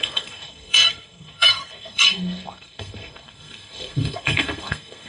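A metal fork clinking against a dinner plate three times, sharp and ringing, followed by a few soft knocks of tableware.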